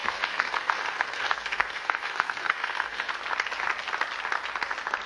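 Audience applauding: many hands clapping at once, a dense, steady clatter that holds at an even level.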